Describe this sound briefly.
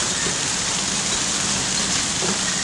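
Hailstorm: hail and heavy rain pelting down in a dense, steady hiss, full of small sharp ticks of hailstones hitting the ground and surfaces.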